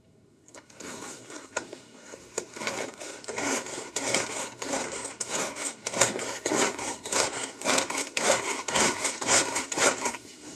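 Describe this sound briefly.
Hand-operated Butterfly vegetable chopper running. Its stainless-steel blades spin inside the plastic bowl, chopping onion and green chillies with a fast, continuous clatter.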